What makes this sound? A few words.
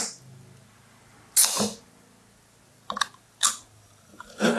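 soda pour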